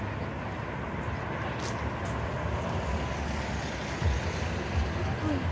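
Steady city road traffic: cars and a van driving past, tyre and engine noise, with the low rumble growing louder in the second half.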